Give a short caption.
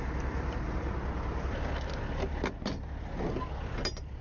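Steady low rumble of an idling diesel semi truck, with several sharp metallic clicks and clanks as the trailer's rear-door lock bars and latch handles are worked.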